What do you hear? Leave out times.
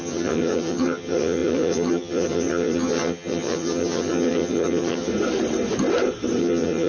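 Vevor 28-inch vinyl cutter plotting a complicated drawing with a pen on paper: the carriage and feed motors whir and buzz in quick, ever-changing runs as the head darts back and forth, with frequent sharp clicks throughout. Not super noisy.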